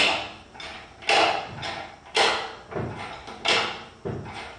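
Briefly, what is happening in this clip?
Hydraulic engine hoist being pumped by hand to lift the engine off its mounts.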